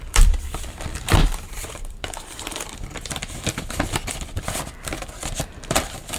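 Stencil packaging being handled and opened: two sharp clicks about half a second and a second in, then light crinkling and rustling of card and plastic as the stencil is slid out.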